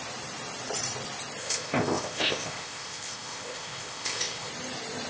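Light metallic clinks and taps of a wire-mesh spider strainer against a metal wok as gulab jamun are turned in hot oil, with a faint sizzle of deep-frying underneath.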